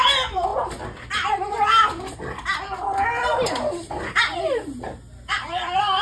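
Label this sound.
dog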